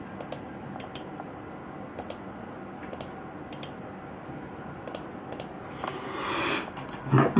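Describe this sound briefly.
Computer mouse clicking: a dozen or so short, sharp clicks, some in quick pairs, as text is pasted into web form fields.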